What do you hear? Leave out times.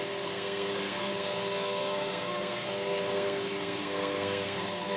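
A robot-held milling spindle cutting white stone under a water spray: a steady high hiss of cutting and spray over several steady whining tones that fade in and out as the tool moves across the stone.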